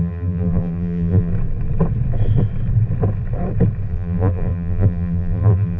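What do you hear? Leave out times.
A vehicle driving in rain, heard from inside the cab: a steady low road and engine rumble, with the windshield wipers running and irregular ticks and knocks over it.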